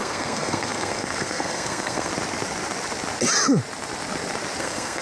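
Steady hiss of fast-flowing floodwater rushing over flooded fields. A little past halfway comes a short, loud human vocal sound that falls in pitch, louder than the water.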